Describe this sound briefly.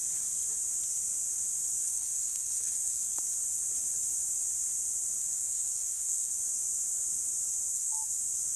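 Steady, high-pitched drone of insects, unbroken throughout.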